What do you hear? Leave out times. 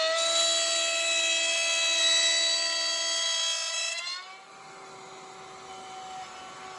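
Table-mounted wood router running at speed, a steady high whine as a wooden strip is fed past the bit.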